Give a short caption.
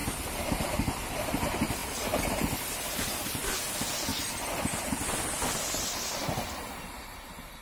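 Passenger train hauled by a CC 203 diesel-electric locomotive approaching and passing close by.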